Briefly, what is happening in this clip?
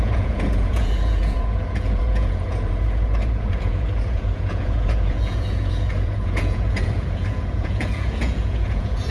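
Two EMD GP38-2 diesel locomotives come closer and pass, their two-stroke 16-cylinder engines making a heavy low rumble that grows louder as they go by. Freight cars follow, with their wheels clicking over the rail joints.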